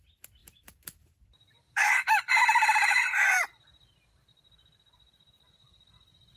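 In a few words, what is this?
rooster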